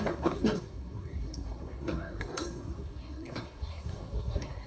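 A handful of light clicks and knocks at irregular intervals, over a low background rumble; no engine is running.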